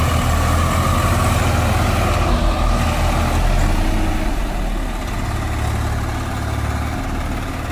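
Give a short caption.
Swaraj 744 FE tractor's three-cylinder diesel engine running steadily under load while towing a stuck tractor out of mud.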